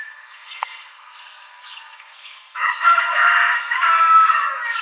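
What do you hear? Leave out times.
Small birds chirping in short repeated notes.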